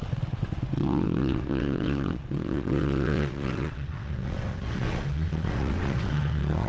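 Dirt bike engines revving and easing off as off-road motorcycles ride a muddy trail, the pitch rising and falling with the throttle several times.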